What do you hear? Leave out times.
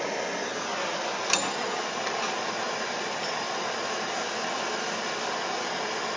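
Gas torch flame hissing steadily as it heats a steel pistol frame for silver soldering.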